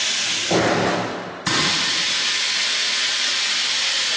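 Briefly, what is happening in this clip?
Vertical nozzle-type vacuum sealer hissing loudly as it draws the air out of a large plastic bag.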